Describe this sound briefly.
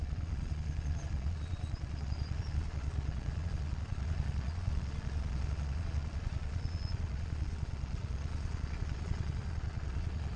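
Harley-Davidson Street 750's V-twin engine running under way as the motorcycle rides over a rough dirt track, a steady low rumble.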